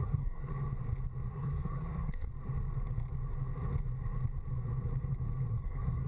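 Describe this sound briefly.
Steady wind rush and rumble on a handlebar-mounted camera's microphone from a bicycle riding at speed, with no breaks or changes.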